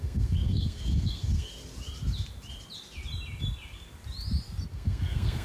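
Garden ambience: a bird calling in a run of short rising-and-falling chirps, about two a second, over louder low gusts of wind noise.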